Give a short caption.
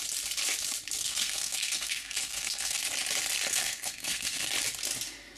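Shiny wrapper on a stack of trading cards being torn open and crinkled by hand.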